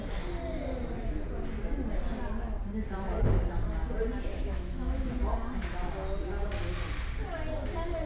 KFC, Jungli City - Chat
In the fast-food chicken restaurant, Zoom H4n + Soundman OKM II